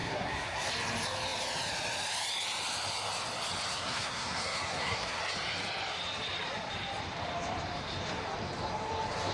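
Radio-control model jets flying past, their engines whining steadily over a rushing roar, the pitch sweeping down and back up as they pass.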